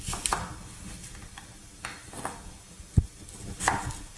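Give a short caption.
Chef's knife chopping an onion on a wooden chopping board: irregular knocks of the blade on the board.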